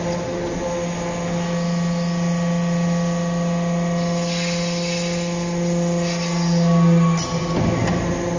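Hydraulic metal-chip briquetting press running: its hydraulic pump gives a steady hum. A hiss rises in the middle, the hum breaks off about seven and a half seconds in, and a sharp clunk comes near the end.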